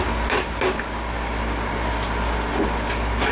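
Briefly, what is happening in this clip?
A plastic colander knocked against a stainless steel pot as drained watermelon rind is tipped and shaken into it.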